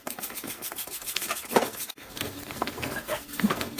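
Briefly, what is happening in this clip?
A brush scrubbing the plastic of a washing machine's detergent drawer and its recess: quick scratchy strokes, broken by several abrupt cuts.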